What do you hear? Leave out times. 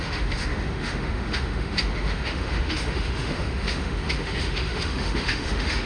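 Open steel BOXNHL freight wagons rolling past close by, a steady rumble with the clickety-clack of wheels over rail joints.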